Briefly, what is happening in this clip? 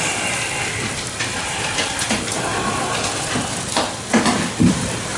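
Steady hiss and soft bubbling of a pot of broth simmering on a gas burner, with dripping and a few light knocks as a boiled beef tongue is lifted out of it on a fork.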